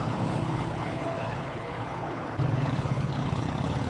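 Street traffic: a steady low hum of passing cars and motorcycles, which grows louder about two-thirds of the way through as a vehicle comes closer.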